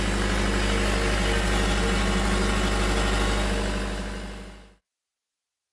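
Two Kubota V3800T diesel generator sets running steadily in parallel, sharing an electrical load, a continuous low hum that fades out near the end.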